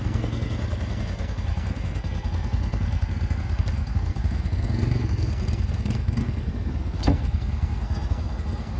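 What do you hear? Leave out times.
Polaris Ranger 1000's twin-cylinder engine idling steadily.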